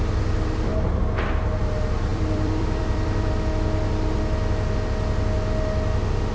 arbeitsgeräusche einer betonmischpumpanlage
soundmap nrw
project: social ambiences/ listen to the people - in & outdoor nearfield recordings
15 June, 12:11